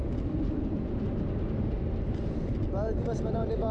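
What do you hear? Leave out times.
Steady wind rush on the microphone of a camera riding along on a moving electric scooter.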